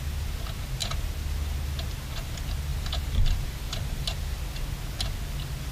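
Small, irregular clicks and taps of hands working parts loose at the throttle body of a Ford Fiesta engine, with one low thump about three seconds in.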